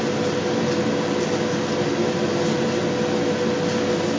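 A steady machine hum with one constant mid-pitched tone running through it.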